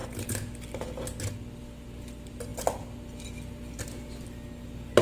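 Apple cubes dropped by hand from a plate into a stainless steel blender jug: scattered light knocks and clinks, with a louder knock near the end.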